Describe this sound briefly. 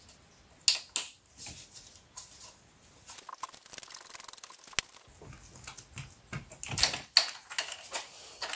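Irregular clicks, taps and rustling from plastic electrical connectors and a wiring harness being unclipped and moved by hand in a car engine bay, with a few sharp clicks standing out among quieter handling noise.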